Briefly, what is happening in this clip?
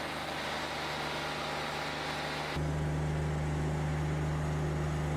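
Wood-Mizer LT40 Wide band sawmill running as its band blade saws through a beech cant: a steady engine drone with the cutting noise of the blade.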